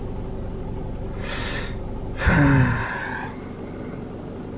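A man draws a breath and lets out a sigh whose pitch falls, about halfway through, over the steady drone of road and engine noise inside a moving car's cabin. The drone eases a little after the sigh.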